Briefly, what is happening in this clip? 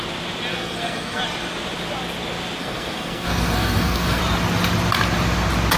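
Steady city street traffic noise.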